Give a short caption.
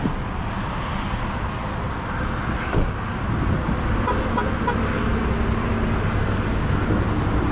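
Steady low vehicle hum, with a few sharp knocks scattered through it.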